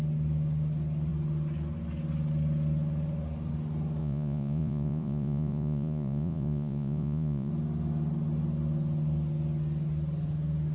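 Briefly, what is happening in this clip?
Vehicle engine running steadily at one low pitch, with a rumble beneath it.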